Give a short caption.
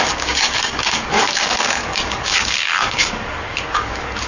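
Thin protective plastic film being peeled off a gas stove's steel top, crinkling and crackling in a run of bursts.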